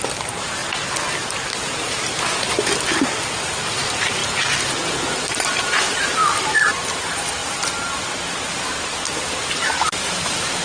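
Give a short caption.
A knife slicing onions and green chillies held in the hand, giving scattered sharp crisp clicks, with birds calling and a steady high hiss behind.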